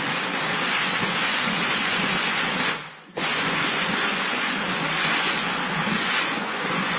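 Single-disc rotary floor machine scrubbing shampoo foam into a wet rug: a steady hissing swish that drops out briefly about two and a half seconds in, then carries on.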